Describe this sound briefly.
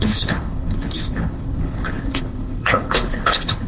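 Metal hand tools clinking and knocking under a car's hood while spark plugs are changed: scattered light clicks and taps.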